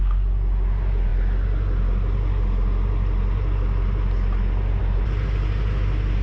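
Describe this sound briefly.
1970 Ford F250 Highboy's 427 V8 running.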